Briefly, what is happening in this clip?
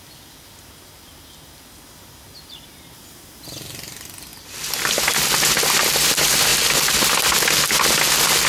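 Rain falling on pond water: a dense, steady patter with many sharp single drop splashes.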